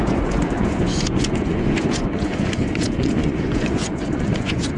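Banknotes rustling and flicking in the hand as cash is counted: a run of short crisp clicks over a steady low rumble.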